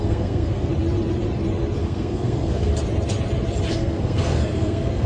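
Steady low rumble, with a few faint light taps in the second half.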